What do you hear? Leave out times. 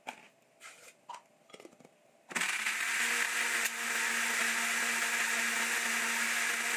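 A few scattered clicks and knocks.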